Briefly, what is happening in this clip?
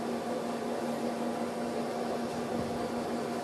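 Steady hum of a small electric motor.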